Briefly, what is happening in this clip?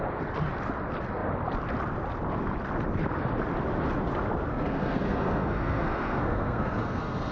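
Wind buffeting a GoPro's microphone over a steady rush and splash of seawater around a surfboard.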